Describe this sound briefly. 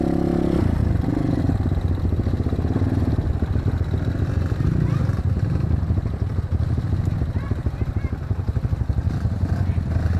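Dirt bike engine on a steep trail climb.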